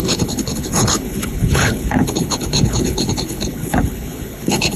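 Fine steel nib of an inexpensive Hero fountain pen scratching faintly across paper as words are written, in a run of short strokes.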